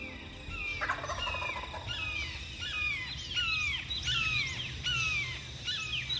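Wild turkey gobbling: a rapid string of repeated gobbles that starts about half a second in, with faint small-bird chips in the background.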